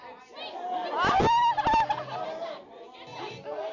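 Audience chatter in a large hall, with one voice close by rising loud and high about a second in before falling back to the general talk.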